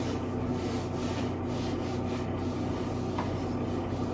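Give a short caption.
A cloth rubbing in repeated wiping strokes inside a kitchen drawer.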